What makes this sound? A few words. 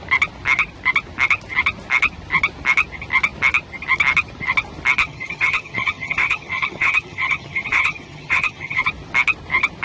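frog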